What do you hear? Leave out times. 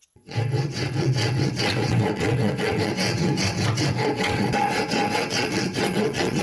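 Hand file rasping back and forth across a beech-wood screwdriver handle clamped in a vise, in rapid, steady strokes.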